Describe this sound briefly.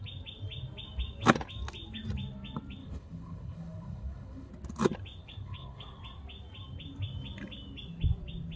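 A small kitchen knife knocking on a tiny wooden cutting board while slicing vegetables.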